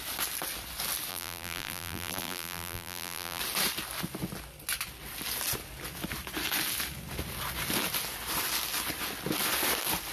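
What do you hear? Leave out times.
Plastic bubble wrap being cut open and pulled off a cardboard box: irregular crinkling and crackling rustles, one after another.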